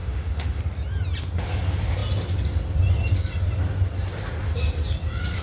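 Kittens mewing: short, high, thin mews, with a wavering one about half a second in and several more in the second half, over a steady low rumble.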